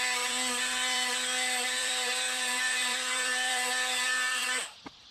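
Small cordless angle grinder running at a steady whine while its disc cuts through galvanised hexagonal wire mesh, throwing sparks. It stops suddenly about four and a half seconds in, followed by a single click.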